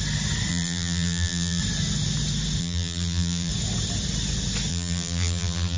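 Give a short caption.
Outdoor ambience: a steady low rumble under a steady high drone.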